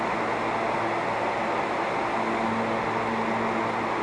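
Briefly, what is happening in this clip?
R160B subway train running along a station platform: a steady loud rumble of wheels on rail, with a low hum that swells and fades several times.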